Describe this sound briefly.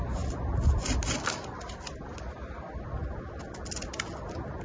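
Kitchen knife clicking and cutting against a wooden cutting board, with the dry, crackly rustle of onion skin being peeled by hand. A few sharp knife clicks stand out over the quiet rustling.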